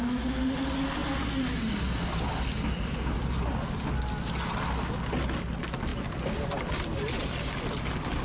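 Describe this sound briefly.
A construction machine's engine running with a steady tone.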